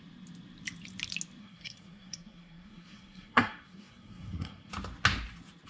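Vinegar poured from a small cup over raw chicken drumsticks in a ceramic bowl, trickling and dripping, followed from about halfway on by several sharp knocks and clacks.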